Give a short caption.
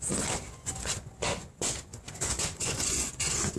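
Cat scooping yogurt out of a plastic cup with its front paw and licking it.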